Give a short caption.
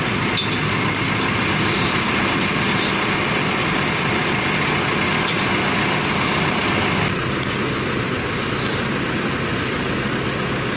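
Idling engines of fire and rescue vehicles.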